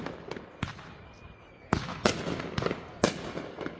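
Aerial fireworks going off in a quick string of sharp bangs, about seven in four seconds, each followed by a trailing crackle and echo.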